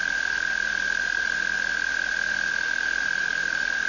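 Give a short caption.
Frogs calling at night at a waterhole: a steady, unbroken high-pitched trill with a low croak repeating at an even rhythm underneath.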